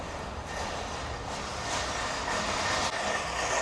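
Wheeled shopping cart rattling as it rolls over concrete, growing steadily louder.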